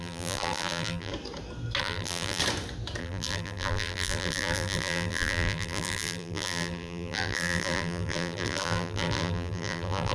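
Scattered light clicks and taps as bolts and the plastic fan cover over the flywheel are worked loose by hand and lifted off a Royal Alloy GT125 scooter engine.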